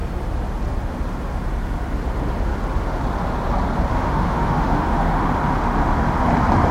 Lithuania, Vilnius, soundscape at the bastion
natural musique concrete piece: a mid of a day, passengers, machines, workers...
Vilnius district municipality, Lithuania, 12 September 2012, 12:45